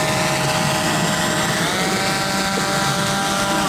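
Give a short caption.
Electric motor of a foam RC F-14 model jet whining steadily in flight.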